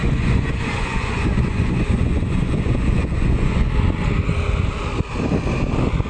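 Diesel engine of a John Deere four-wheel-drive tractor running steadily as it works a flooded field, heard under a heavy low rumble of wind on the microphone.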